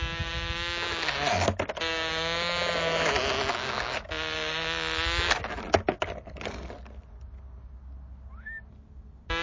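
Small model-plane motor driving its propeller at full speed: a steady, high buzz with a clear pitch, broken off sharply several times across repeated take-off attempts from the ground. It goes quiet for a couple of seconds, then starts up again near the end.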